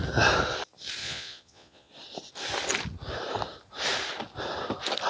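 A person breathing, a series of soft breaths a second or so apart, as from exertion.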